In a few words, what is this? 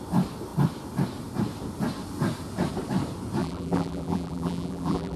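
train coaches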